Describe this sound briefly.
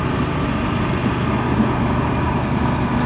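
Steady outdoor background rumble with a faint, even engine-like hum underneath.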